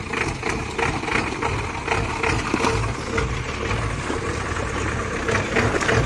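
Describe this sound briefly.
A 4x4 jeep's engine running steadily, with irregular knocks and rattles throughout.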